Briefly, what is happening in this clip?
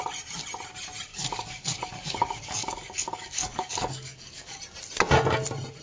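Metal fish scaler scraping the scales off a hilsa fish on an aluminium tray: quick, repeated rasping strokes.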